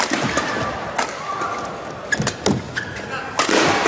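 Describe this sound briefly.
Badminton rally.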